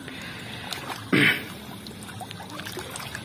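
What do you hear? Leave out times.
River water lapping at a rocky bank.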